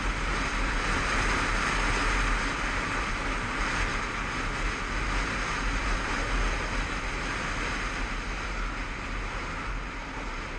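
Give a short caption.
Motorcycle riding at road speed, heard from a helmet-mounted camera.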